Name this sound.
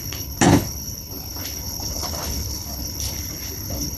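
impact driver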